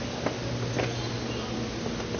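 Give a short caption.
Steady hiss of indoor rainforest exhibit ambience.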